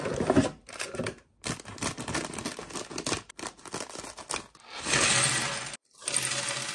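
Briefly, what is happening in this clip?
Handling noise.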